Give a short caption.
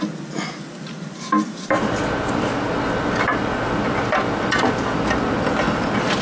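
Scattered sharp metallic clinks, knocks and scrapes as the timing chain cover is worked off a Caliber SRT4 engine.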